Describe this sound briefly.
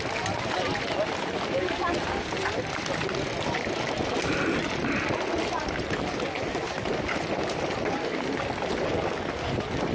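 Many young people's voices chattering at once in a walking group, with footsteps scuffing and crunching on a dirt and gravel path.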